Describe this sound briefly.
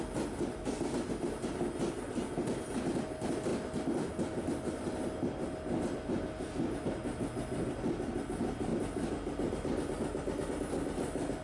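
Diesel locomotives rolling past, engines running with a steady rumble and the clatter of steel wheels over the rail joints.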